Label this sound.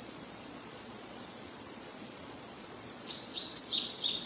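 bird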